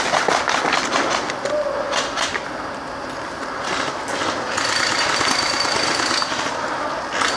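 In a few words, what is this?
airsoft gun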